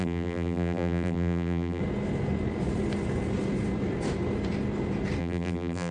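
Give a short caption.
Steady hum of kitchen machinery.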